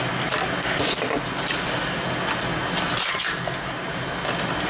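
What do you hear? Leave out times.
Irregular clicks, taps and light metallic rattles of small tools being handled at a soldering bench while a surface-mount part on a circuit board is reworked.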